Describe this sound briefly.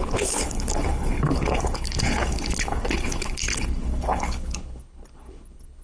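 A person slurping and chewing spaghetti bolognese up close: wet chewing and lip smacks with many small clicks.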